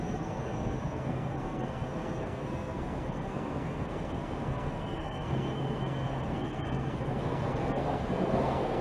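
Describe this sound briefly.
Running noise of a JR Central Tokaido Main Line electric train heard from inside the passenger car: a steady rumble of wheels on rail with a low hum.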